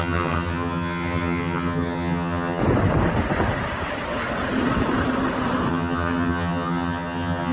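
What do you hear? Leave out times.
Semi truck's diesel engine running with a steady low hum as the tractor-trailer backs up, heard loud and close.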